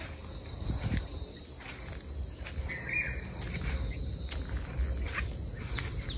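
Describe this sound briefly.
Outdoor ambience: a steady high drone of insects.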